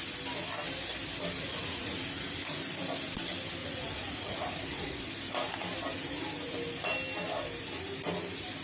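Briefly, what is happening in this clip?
Chopped onions sizzling in hot oil in a steel kadai, sautéed until translucent.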